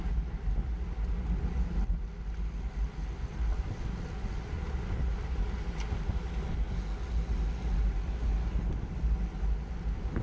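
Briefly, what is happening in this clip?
Wind buffeting an onboard camera's microphone while riding in a road-race pack at about 17 to 20 mph, a loud steady low rumble, with the hiss of bicycle tyres on asphalt underneath.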